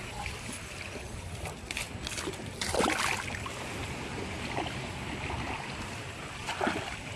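Water splashing in shallow water among lily pads: a few small splashes about two seconds in, a sharp louder splash about three seconds in, and another near the end, over steady background noise.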